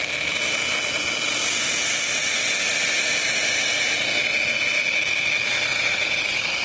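Hand-held electric random-orbit sander with a dust-extraction hose running steadily, sanding the edge of a cut board with a constant high whine.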